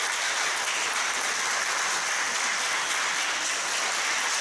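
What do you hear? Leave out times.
Audience applauding: dense, even clapping that keeps up at a steady level.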